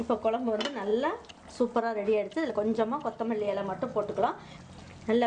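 A pan of thick white vegetable kurma simmering and bubbling steadily, heard under a person talking.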